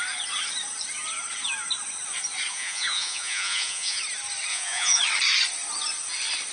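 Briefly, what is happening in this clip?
A flock of African grey parrots calling: many overlapping whistles and chirps.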